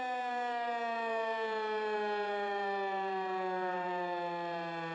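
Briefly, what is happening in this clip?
ASC T-121 AC/DC outdoor warning siren sounding a test blast: it finishes winding up.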